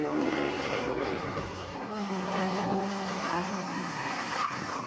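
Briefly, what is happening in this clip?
Rally cars' engines revving hard on a tight stage, their pitch rising and falling again and again as the drivers accelerate, lift off and change gear, with tyre skid noise.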